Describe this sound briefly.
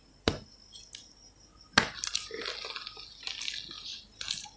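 Hands crushing and snapping blocks of reformed gym chalk: dry crumbling and crackling with about five sharp snaps as pieces break apart.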